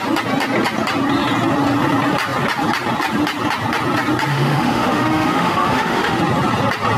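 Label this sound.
hammer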